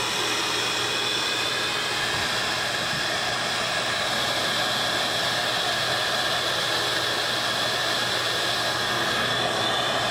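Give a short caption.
Shop vac motor running with a steady high whine while it pulls vacuum through a hose to suck the oil out of a lawnmower engine.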